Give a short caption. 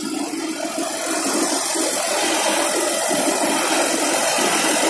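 Fendt tractor's diesel engine running.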